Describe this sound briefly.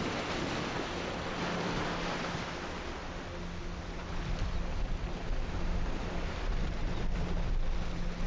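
Surf washing onto a sandy beach, its hiss swelling and easing as waves break, with wind buffeting the microphone.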